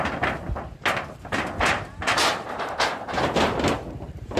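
A rapid, irregular run of knocks and thumps, several a second, over a rustling noise.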